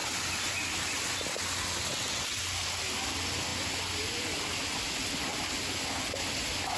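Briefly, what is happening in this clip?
Steady outdoor hiss of a small rocky stream below, with a few faint clicks.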